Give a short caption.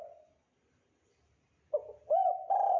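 Spotted dove (local Javanese derkuku) cooing.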